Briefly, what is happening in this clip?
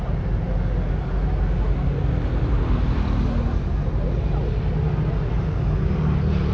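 Steady road-vehicle engine and traffic noise, a low rumble that swells and eases, with indistinct voices in the background.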